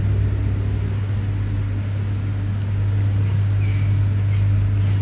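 A steady low hum with a faint hiss behind it, unchanging throughout, with a faint brief high tone about four seconds in.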